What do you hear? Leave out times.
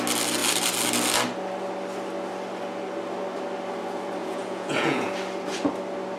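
Arc welding on steel.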